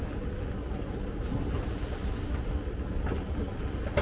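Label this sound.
escalator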